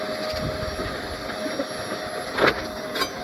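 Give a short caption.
Bee vacuum running steadily, its clear hose sucking honey bees off the wood panel and the comb, with a faint tone that comes and goes over the hum.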